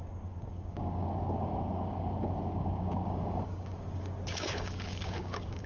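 A tautog released over the side of a kayak hits the water with a short splash about two-thirds of the way in, followed by a lighter knock a second later. A steady low rumble underlies it, with a stretch of rushing noise in the first half.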